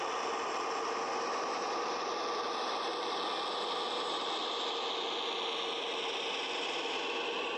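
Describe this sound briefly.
Radio-controlled model trucks running: a steady, loud mechanical hiss and whine with a few faint tones drifting slowly in pitch.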